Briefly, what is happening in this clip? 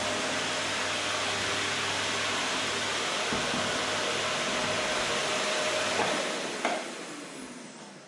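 Electrolux canister vacuum cleaner running steadily with a low hum.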